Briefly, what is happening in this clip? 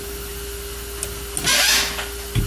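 Scattered faint computer mouse clicks over a steady electrical hum.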